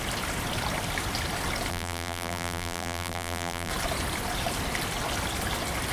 Lone Wolf Trail, Ballwin, Missouri, USA - Lone Wolf Stream
Stream cascading down hill across Lone Wolf Trail in Castlewood State Park.
Missouri, United States, 13 April 2021, 19:35